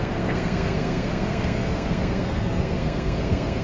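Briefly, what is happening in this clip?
City street traffic.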